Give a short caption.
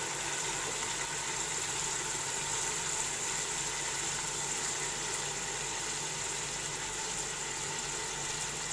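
Mutton pieces sizzling in hot oil and garlic-ginger paste in an aluminium pressure cooker as they start to fry.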